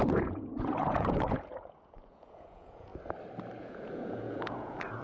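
Water rushing and splashing loudly around a rider going down a water slide. It cuts off suddenly about one and a half seconds in, as the ride ends, and gives way to a softer, steady wash of water.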